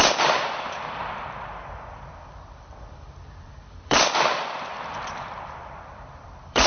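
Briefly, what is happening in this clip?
Three shots from a custom Glock 19 9mm pistol in slow aimed fire.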